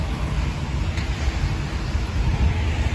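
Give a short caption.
Steady outdoor rumble of wind and traffic noise in the rain.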